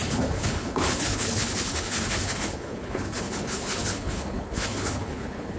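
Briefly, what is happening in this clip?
Fingers rubbing and blending charcoal on drawing paper.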